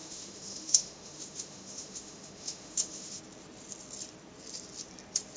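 Hands working a dry spice rub into raw pork spare ribs: faint, irregular small ticks and crackles, the sharpest about a second in, at three seconds and near the end.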